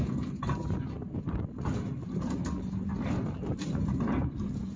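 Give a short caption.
Ship's anchor chain running out over the windlass gypsy as the anchor is dropped: a loud, dense rumble of heavy steel links clanking.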